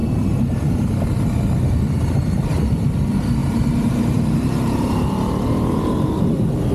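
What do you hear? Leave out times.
Motorcycle engine under way, its pitch rising and falling several times as the rider speeds up and eases off, over a steady low rumble.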